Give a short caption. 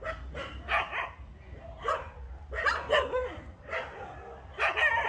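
Several dogs barking and yelping, with short calls overlapping one after another and a few longer, drawn-out whining calls among them.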